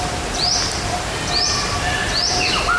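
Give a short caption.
Forest ambience.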